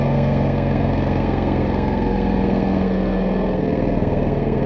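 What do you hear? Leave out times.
Detroit Diesel 12V71 two-stroke V12 in a Kenworth W900A running steadily under load while hauling a 40 ft container.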